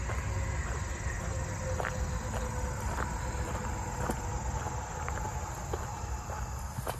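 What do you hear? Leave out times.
Footsteps on a gravel track at a walking pace, over a steady low rumble, with a faint steady drone of insects.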